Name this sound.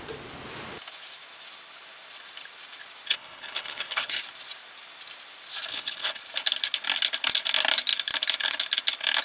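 spoon in glass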